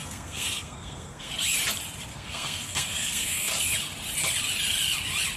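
Micro-scale RC rock crawlers' small electric motors and geartrains whining in short on-off bursts as they climb over rocks, with sharp clicks and scrapes of the tires and chassis on stone.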